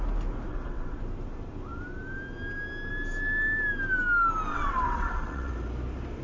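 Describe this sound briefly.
Steady road and engine noise heard inside a moving car.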